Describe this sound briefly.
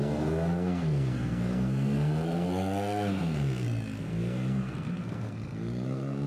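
Yamaha TMAX 530 maxi-scooter's parallel-twin engine, through an Akrapovic exhaust, revving up and down repeatedly.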